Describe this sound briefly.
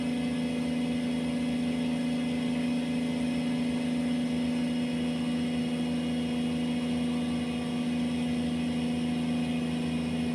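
Cotton candy machine's motor running steadily, spinning the spinner head as it throws out sugar floss: a constant hum with a high whine over it.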